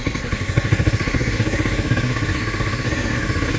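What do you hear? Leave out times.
A small engine running steadily with a fast, even beat.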